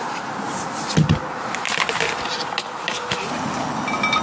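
Stanley cooler lid being shut with a heavy double thud about a second in, followed by a few light clicks and knocks as cookware is handled.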